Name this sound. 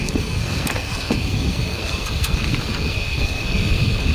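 wind noise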